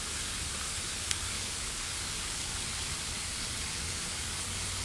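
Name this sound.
background noise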